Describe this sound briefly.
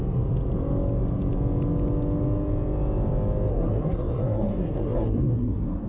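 BMW M3 Competition (G80) with its twin-turbo straight-six, heard from inside the cabin on a brake cool-down lap.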